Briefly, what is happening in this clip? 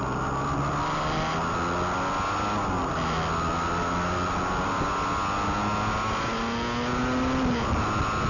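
Motorcycles riding at speed, with heavy wind and road rush on the microphone.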